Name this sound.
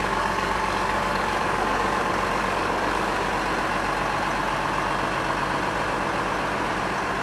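tractor engine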